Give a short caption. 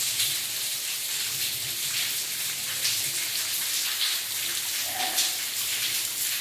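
Steady rain falling.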